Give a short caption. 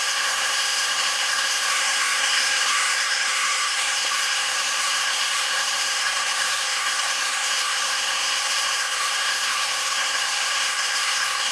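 Stick welding on the steel grapple ear: a steady arc hiss and crackle over the welding machine's steady hum with several fixed tones.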